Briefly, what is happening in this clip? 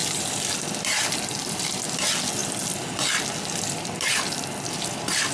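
Minced meat, onion and tomato sauce sizzling in a nonstick wok as a spatula stirs it, with scraping and clicks of the spatula on the pan.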